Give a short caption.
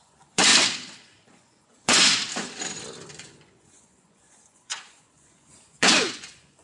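Baseball bat striking a microwave oven's sheet-metal casing.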